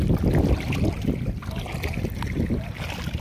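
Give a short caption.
Wind buffeting the microphone: a rough, uneven rumble that swells and dips, over shallow seawater.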